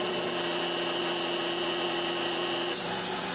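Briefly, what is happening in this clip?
Parkside PKA 20-LI A1 cordless compressor and air pump running with a steady, full-sounding motor hum.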